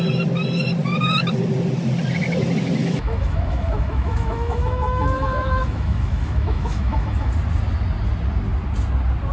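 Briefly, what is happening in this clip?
Chickens clucking and calling in short gliding bursts.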